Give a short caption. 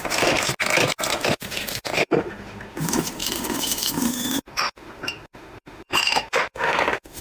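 Water running from a kitchen tap into a sink in several spells.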